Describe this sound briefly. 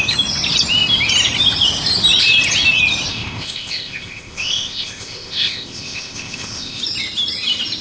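A dense chorus of many songbirds singing at once: overlapping quick chirps, trills and gliding whistles.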